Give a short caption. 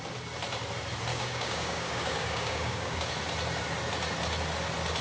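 JR Shikoku 2700 series diesel multiple unit passing at speed. Its diesel engines run with a low hum under the rumble and clatter of wheels on rail.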